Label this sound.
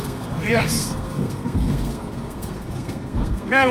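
car engine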